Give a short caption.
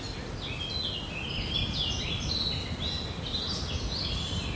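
Many birds chirping and chattering in quick, short, overlapping calls, faint against outdoor background noise.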